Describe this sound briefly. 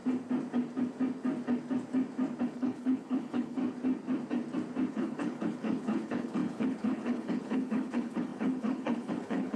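Gauge 1 model locomotive running.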